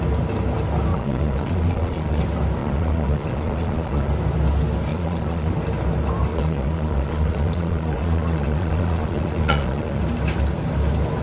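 Steady low hum of a running kitchen appliance, with a few faint clicks and one light knock near the end.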